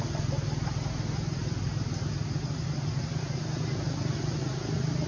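A steady low engine hum, a motor running evenly at idle.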